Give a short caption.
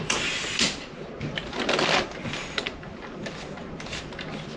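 Camera tripod being handled and adjusted: scattered clicks and clacks of its parts.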